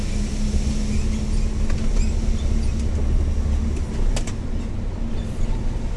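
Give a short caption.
Cab interior sound of a Mercedes-Benz Actros MP1 2643 truck under way.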